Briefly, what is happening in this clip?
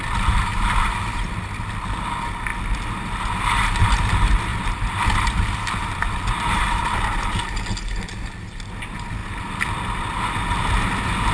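Downhill mountain bike rolling fast over a dirt and stony trail: a steady rumble and rattle from the tyres and the bike, with wind noise on the microphone and a few sharp thumps as it hits bumps.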